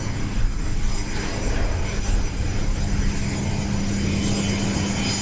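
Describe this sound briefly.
Fairchild Dornier Alpha Jet's twin Larzac turbofans: a broad rumble as the jet flies overhead.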